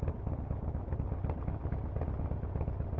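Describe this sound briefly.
Harley-Davidson Forty-Eight's air-cooled 1200 cc V-twin running steadily through Vance & Hines exhaust pipes, a deep, even exhaust note.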